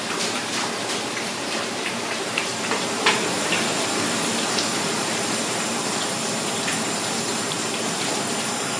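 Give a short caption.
Tap water running steadily onto a plastic cutting board while a fish is rinsed and scraped with a knife under the stream, with a few short knocks and scrapes.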